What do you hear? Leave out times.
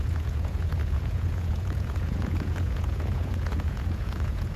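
Heavy rain falling steadily on leaves and ground, with countless single drops pattering, over a steady low rumble.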